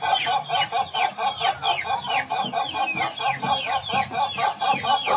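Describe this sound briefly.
Ayam ketawa (Indonesian 'laughing chicken') rooster crowing.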